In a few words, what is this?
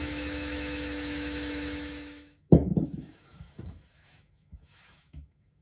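drill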